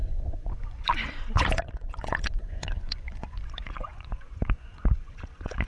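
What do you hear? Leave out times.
Pool water splashing and sloshing against a camera held at the surface, which goes under for a stretch of muffled underwater sound.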